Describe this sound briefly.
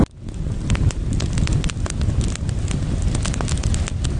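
Wood campfire crackling, with many irregular sharp pops and snaps over a low, steady hiss.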